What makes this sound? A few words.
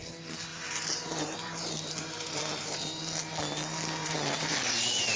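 string trimmer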